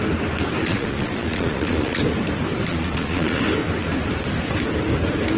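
Metal circular knitting needle tips clicking softly against each other as stitches are knitted, small irregular clicks about two a second.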